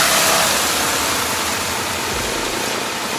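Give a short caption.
Quad bike (ATV) engines running and revving, the engine pitch rising and falling repeatedly over a steady rumble.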